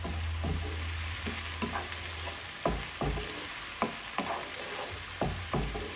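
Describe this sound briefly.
Chopped onions frying in oil in a non-stick pan, a steady sizzle.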